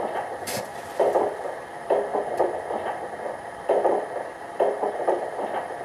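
Piko G-scale model steam locomotive (class 80) standing with its sound playing: short puffing pulses roughly once a second at uneven spacing, with one sharp click about half a second in.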